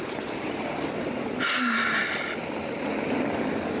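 City street ambience: a steady hum of traffic. A brief, louder, higher-pitched sound comes about one and a half seconds in and lasts under a second.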